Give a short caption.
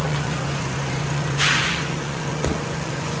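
Steady low mechanical hum.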